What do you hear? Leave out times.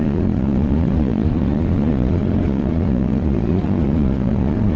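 Steady low background rumble with a constant low hum running under it, unchanging throughout.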